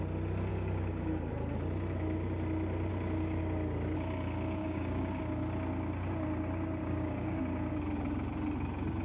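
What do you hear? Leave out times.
New Holland 3630 TX Super tractor's three-cylinder diesel engine running steadily while the tractor drags a back blade to level soil, with a thin wavering whine above the engine drone.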